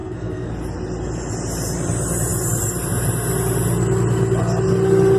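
Road and engine noise heard inside a moving car at highway speed, growing gradually louder, with a steady hum coming up near the end.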